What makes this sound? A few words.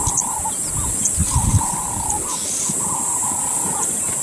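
zebra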